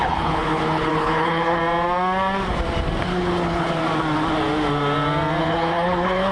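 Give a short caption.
Shifter kart's two-stroke engine at race pace, heard onboard: its pitch falls off and climbs again over and over as the kart slows for corners and accelerates out, with small sudden steps in pitch along the way.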